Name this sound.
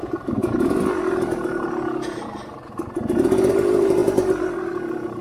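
motorcycle engine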